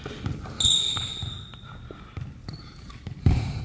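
Basketball bouncing on a hardwood gym floor during a one-on-one game, with high sneaker squeaks about a second in and again near three seconds. A louder thud comes about three and a half seconds in.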